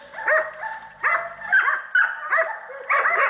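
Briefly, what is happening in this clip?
Several hunting hounds baying at a wild boar.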